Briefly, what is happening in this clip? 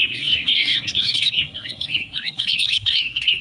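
Sooty-headed bulbul (kutilang) calling in a rapid, unbroken stream of chattering chirps: an excited call used as a lure to draw in wild bulbuls.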